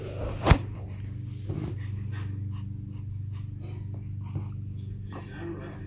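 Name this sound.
baby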